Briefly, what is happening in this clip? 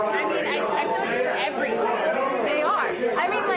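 Steady chatter of many overlapping voices in a crowded, busy room.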